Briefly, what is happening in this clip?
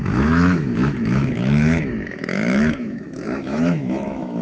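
Skywing 116" Extra NG's GP178 gas engine and propeller running hard in aerobatic flight.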